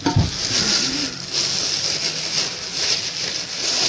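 Thin plastic sheet crinkling and rustling as it is peeled away from a flattened sheet of epoxy putty and handled, with one sharp knock about half a second in.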